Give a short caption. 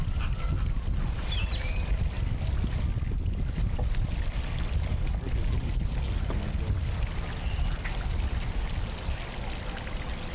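A flock of flamingos calling, a few short calls over a steady outdoor background.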